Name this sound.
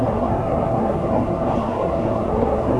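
background rumble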